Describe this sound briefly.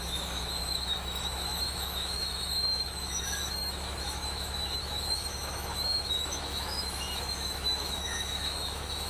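Crawler bulldozer's diesel engine running steadily under load, with a constant high-pitched whine over it.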